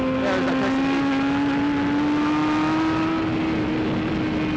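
BMW S1000RR superbike's inline-four engine running hard at high revs, its pitch climbing slowly and then holding steady, with wind and road rush over it.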